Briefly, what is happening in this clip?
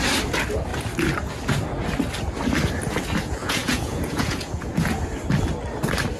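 Footsteps walking at a steady pace along an unpaved alley of packed earth and stone, with voices in the background.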